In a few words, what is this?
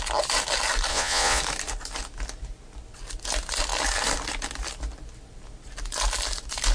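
card pack wrapper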